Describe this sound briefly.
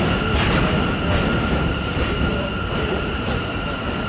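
New York City subway train moving along the track, its wheels clicking over rail joints again and again, over a steady rumble and a steady high whine.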